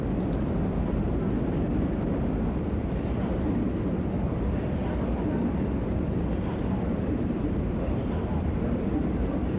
Montparnasse, RadioFreeRobots, lost in subway
Paris, France